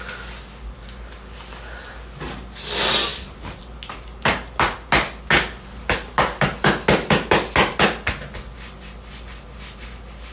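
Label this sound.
wig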